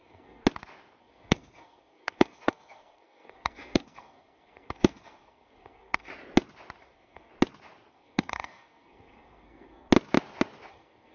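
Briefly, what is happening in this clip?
Ghengis category 4 firework cake firing its shots.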